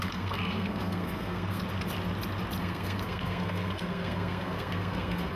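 Two golden retriever puppies eating together from one plastic bowl: wet chewing and lapping with many irregular little clicks, over a steady low hum.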